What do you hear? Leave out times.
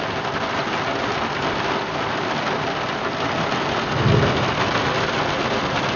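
Steady rain during a thunderstorm, heard through a partly closed roof window.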